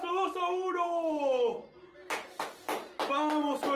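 A young man's voice yelling in celebration of a goal, held and then sliding down in pitch, followed by a few quick hand claps and more yelling.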